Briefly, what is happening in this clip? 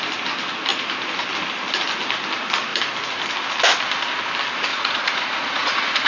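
OO gauge model train running on the layout's track.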